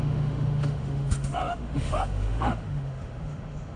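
A small animal giving three short calls about half a second apart, starting about one and a half seconds in, over a low traffic hum that fades away.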